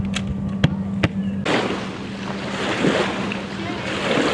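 A steady low hum with a few sharp clicks. About one and a half seconds in, a loud rushing noise of wind on the microphone sets in and covers the hum.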